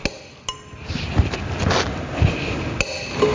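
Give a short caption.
A metal spoon clinking against a glass mixing bowl as thick cheese mixture is scooped out, with soft scraping as it is spread onto toasted muffin halves; a scatter of light, separate clinks.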